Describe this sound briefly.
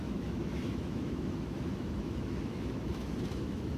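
Eurotunnel shuttle train running through the Channel Tunnel, heard from inside a wagon: a steady low rumble with a held hum and occasional faint clicks.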